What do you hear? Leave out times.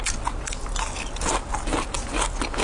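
Close-miked chewing and biting of seasoned silkworm pupae: a dense run of small crunches and wet mouth clicks, spoon-fed mouthful after mouthful.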